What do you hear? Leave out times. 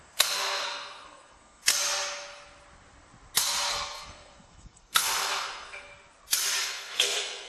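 Hand carving pink Portuguese marble.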